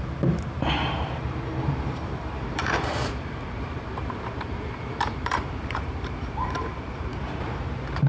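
Metal parts of an electric fan motor, the stator and its housing, being handled and fitted together: a few sharp clicks and knocks with short bits of scraping and wire rustling. The loudest is a dull knock near the end.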